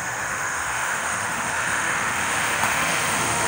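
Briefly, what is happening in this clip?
Distant jet airplane passing overhead.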